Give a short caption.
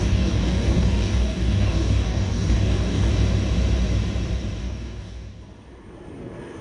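Loud, steady aircraft engine and wind noise in flight, with a deep rumble underneath.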